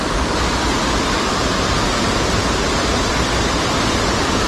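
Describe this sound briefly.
Waterfall: a steady, loud rush of falling water that stays even throughout.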